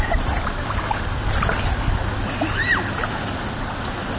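Lakeshore ambience: a low rumble with faint scattered high chirps, and one short rising-and-falling call about three seconds in.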